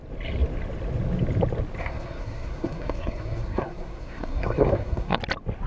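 Underwater sound at an action camera: a steady low rush of water against the housing with scattered knocks and clicks and a faint high ticking about four times a second. Near the end come clustered splashy crackles as the camera nears the surface.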